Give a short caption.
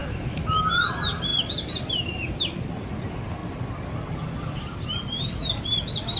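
Birds chirping in short, quick, rising-and-falling phrases, repeated several times, over a steady low background rumble.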